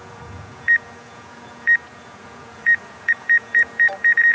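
Obstacle-proximity warning beeps from a DJI Mavic Air 2 controller. Short high beeps at one pitch come about once a second, then quicken into a rapid string near the end. They are the sign that the drone's forward sensors have detected an obstacle close ahead.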